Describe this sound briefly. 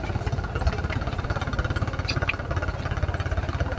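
Klotok river boat's engine running steadily, a low rapid chugging.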